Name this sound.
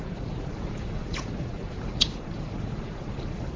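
mouth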